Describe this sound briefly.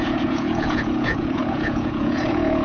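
Yamaha DT200R's two-stroke single-cylinder engine running at steady revs while the bike is ridden along.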